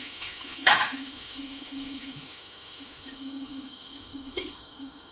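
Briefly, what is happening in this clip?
Onion and tomato sauce sizzling in a frying pan, a steady hiss that slowly dies down. A few sharp knocks and scrapes, about three, come from the spatula and utensils against the pan.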